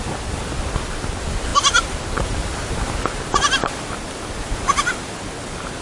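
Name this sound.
goat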